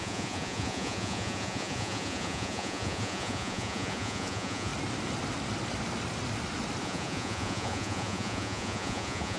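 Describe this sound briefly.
Heavy rain falling with a steady hiss.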